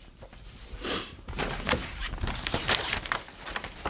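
Sheets of paper being handled and shuffled: a short noisy rustle about a second in, then a run of crackling paper rustles.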